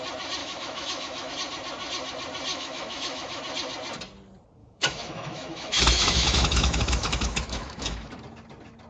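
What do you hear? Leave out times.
Old motorhome's engine being cranked by the starter on a cold start, in long spells with short pauses between.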